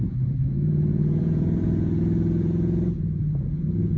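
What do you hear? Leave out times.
BMW 745's engine heard from inside the cabin while driving, running again after a no-start.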